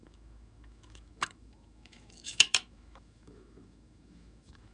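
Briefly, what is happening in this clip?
Small plastic container rattling in two short bursts as star-shaped sprinkles are shaken out of it onto slime, with a few single sharp clicks in between.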